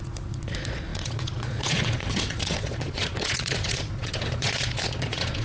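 A small sealed packet being crinkled and torn open by hand: irregular crackles and rips, sparse at first and getting louder and busier about one and a half seconds in.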